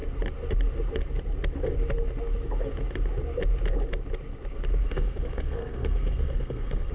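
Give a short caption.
Wind rumbling and buffeting on a boat-mounted GoPro Hero 2's microphone, with choppy harbour water slapping and splashing irregularly around the boat.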